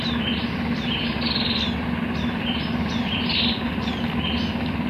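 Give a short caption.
Birds chirping in many short, high calls, some falling in pitch, more of them in the first two-thirds, over a steady low hum.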